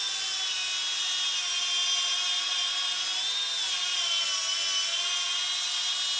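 Worx cordless angle grinder grinding steel with an abrasive disc under continuous load: a steady high motor whine over the rasp of the disc on metal. The pitch sags briefly about three and a half seconds in, then recovers.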